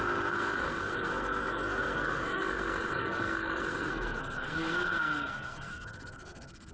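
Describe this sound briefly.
Dirt bike engine idling steadily.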